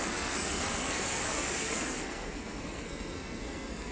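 Steady, loud rushing noise with no clear pitch, dropping a little in level about two seconds in.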